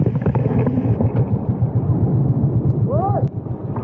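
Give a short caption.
Small motorcycle engine running under way with wind rushing past the rider's microphone.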